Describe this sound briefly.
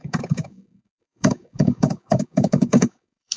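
Typing on a computer keyboard.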